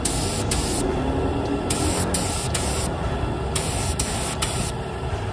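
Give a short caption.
Air spray gun spraying paint in repeated short bursts, its hiss starting and stopping each time the trigger is pulled and released.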